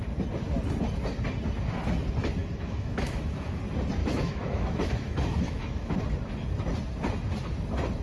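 Express passenger train running on the track: a steady low rumble with irregular clacks of the wheels over the rail joints, about one a second.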